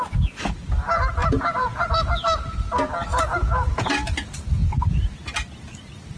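A run of short, goose-like honking calls, with several sharp knocks among them.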